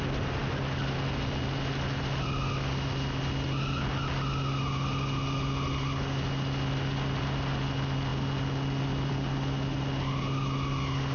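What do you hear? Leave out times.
Kodiak 100's Pratt & Whitney PT6A turboprop engine and propeller running in flight: a steady deep drone with a thin high turbine whine over heavy wind rush on the wing-mounted microphone.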